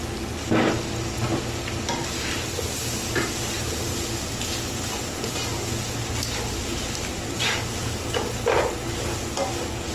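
Wooden spatula stirring and scraping diced offal sautéing in a nonstick wok, with a light sizzle over a steady low hum. A sharp knock, the loudest sound, comes about half a second in, and a few more knocks and scrapes come near the end.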